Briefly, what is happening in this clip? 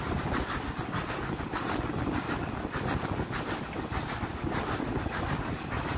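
Train running along the track: a steady rumble with a constant rapid patter of knocks from the wheels and running gear.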